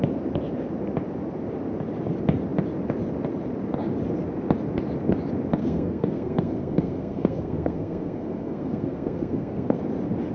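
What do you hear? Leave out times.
Chalk writing on a chalkboard: faint, irregular taps and scratching strokes as a line of writing is put down, over low room noise.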